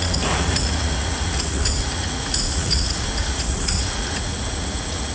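Ink roller worked over a carved woodblock: a handful of short, raspy strokes with a few light clicks, over a low steady hum.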